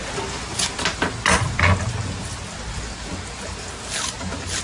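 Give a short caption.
Arrow shafts and small tools handled on a wooden workbench: scattered knocks and clicks.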